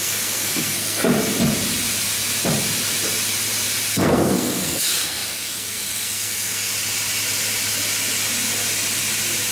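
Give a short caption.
Pneumatic tool on an air hose working the aluminium skin of an aircraft fuselage floor.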